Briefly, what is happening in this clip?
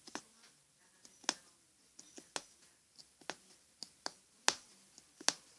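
Metal punch needle (aguja mágica) stabbing in and out of fabric stretched tight in an embroidery hoop.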